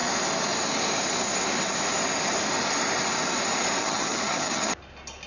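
Butane torch fed with compressed air hissing steadily as its flame heats a steel tool bar to braze on a carbide tip; the hiss cuts off abruptly about five seconds in.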